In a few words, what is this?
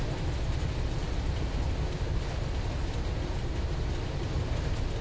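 diesel locomotive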